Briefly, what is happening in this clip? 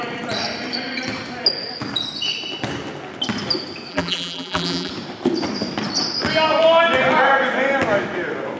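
Basketball game on a hardwood gym floor: a ball bouncing, sneakers squeaking in short high chirps, and players shouting indistinctly.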